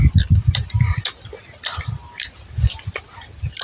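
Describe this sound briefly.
Close-up crunchy chewing and biting of firm unripe green mango.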